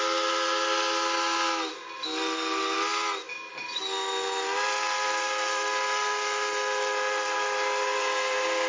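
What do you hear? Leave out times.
Steam locomotive's chime whistle, Wilmington & Western 0-6-0 #58, sounding a series of blasts as it approaches a road crossing.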